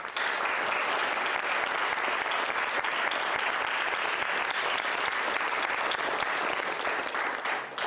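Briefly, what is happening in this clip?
Audience and panel applause.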